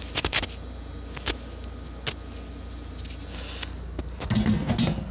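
Handling noise from a hand-held phone camera being moved and gripped: scattered clicks and light knocks, then a cluster of louder bumps near the end.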